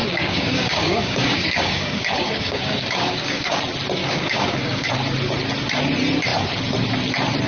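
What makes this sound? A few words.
stirring karahi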